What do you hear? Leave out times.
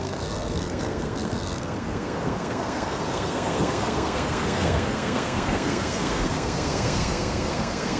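Ocean surf washing against a rock shelf, a steady rushing wash, with wind noise on the microphone.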